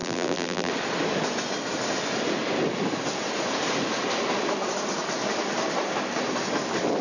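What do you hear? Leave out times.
Empty centerbeam flatcars of a freight train rolling past at speed: steel wheels clicking over the rail joints in a steady, loud rattle.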